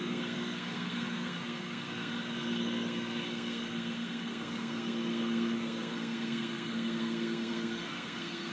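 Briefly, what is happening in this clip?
Low engine drone of several pitches that waver slowly, with fainter steady high tones above it.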